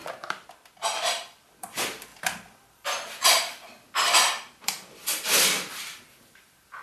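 Handling noises as cables and plugs are moved around the back of a computer-speaker subwoofer cabinet: a series of short knocks, clatters and rustles.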